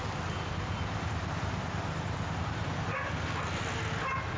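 Outdoor street ambience with a steady low rumble. Two short, sharp calls come through about three and four seconds in.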